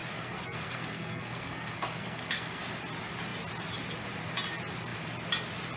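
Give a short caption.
Meat and noodles sizzling on a steel flat-top griddle.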